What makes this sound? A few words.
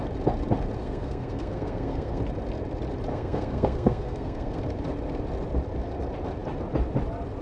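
cog railway train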